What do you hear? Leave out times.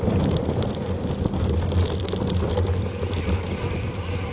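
Mountain bike ridden fast on a dirt singletrack: knobby tyres rumbling over the dirt, the bike's frame and parts rattling and clicking over bumps, and wind buffeting the microphone.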